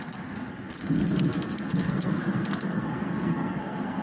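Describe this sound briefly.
A paper food wrapper crinkles and crackles in short clusters as it is handled.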